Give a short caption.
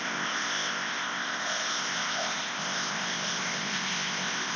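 Concrete mixer truck running steadily while it discharges concrete down its chute.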